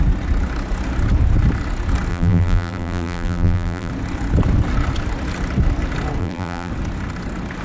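Wind rumbling on the microphone over tyre and road noise from a recumbent trike rolling along a tarmac road, with an uneven, gusting loudness and a few light knocks.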